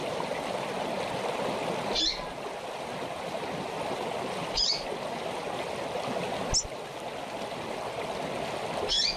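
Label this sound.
seedeater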